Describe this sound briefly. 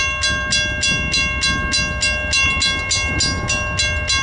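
Grade-crossing warning bell ringing in fast, even strokes as the gates lower.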